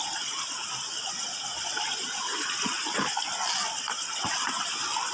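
Running water of a rocky stream, a steady rush, with several sharp knocks and small splashes about halfway through and later.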